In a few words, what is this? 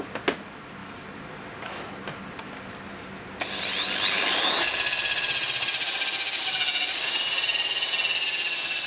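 electric polisher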